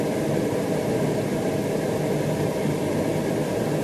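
Steady low hum and hiss of a room's air conditioning, with no other sound over it.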